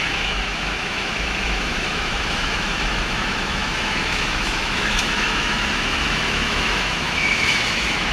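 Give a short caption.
Go-kart engines running without a break during an indoor kart race: a steady, loud mechanical din with a few brief rises.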